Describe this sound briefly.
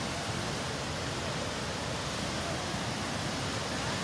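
Flooded muddy river rushing: a steady, loud hiss of fast turbulent water carrying sediment downstream.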